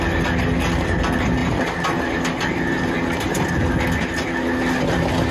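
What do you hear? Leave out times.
A bucket-elevator sand loader running: its drive hums steadily while the chain of steel buckets and the conveyor clatter, with irregular clanks and sand pouring.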